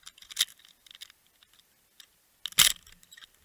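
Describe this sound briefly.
Underwater camera rig on a fishing line, heard from inside its housing: faint rattling clicks and scraping with spells of rushing hiss as it is pulled through the water, and one sharper click late on.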